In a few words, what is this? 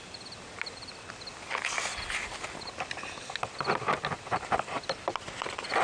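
footsteps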